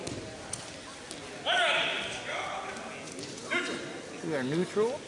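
Loud shouts from coaches and spectators echoing in a gymnasium, with several separate calls about one and a half, three and a half and four and a half seconds in.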